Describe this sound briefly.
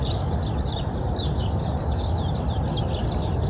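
Many small birds chirping in quick, overlapping calls over a steady low rumble, with a couple of soft knocks.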